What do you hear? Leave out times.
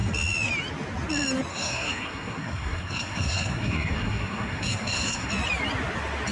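A bird calling over and over in short chirping notes, often in quick groups of two or three, some sliding down in pitch, over a steady low background rumble.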